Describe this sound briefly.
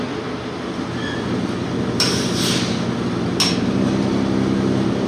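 Metal tool knocking on a truck's rear brake assembly.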